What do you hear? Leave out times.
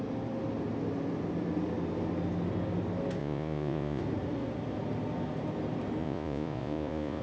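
Inside a city transit bus on the move: steady engine drone and road noise, the engine note drifting slightly up and down.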